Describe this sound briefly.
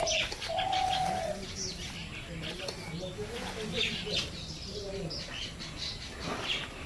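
Birds chirping repeatedly in short, high calls.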